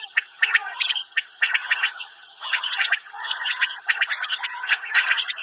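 Common quail (batair) calling over and over: quick groups of short, sharp notes with lower notes mixed in, and a brief pause about one and a half seconds in.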